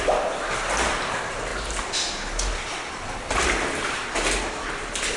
Lathuile, France - Walking in the mine
Walking into the Entrevernes mine, a very muddy place. It was a coalmine, but there's a ferriferous clay, so everything is red and so much dirty !